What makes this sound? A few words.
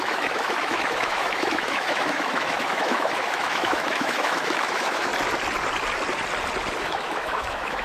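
river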